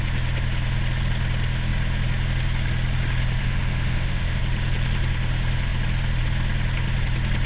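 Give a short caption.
Cessna 172P's four-cylinder Lycoming O-320 engine and propeller idling steadily, heard from inside the cockpit.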